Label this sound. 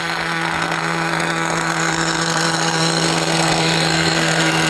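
RC nitro engine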